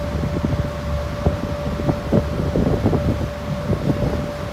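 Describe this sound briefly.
A boat's engine running steadily under way, heard as a low drone with a thin steady hum.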